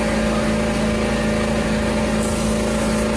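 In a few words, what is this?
air compressor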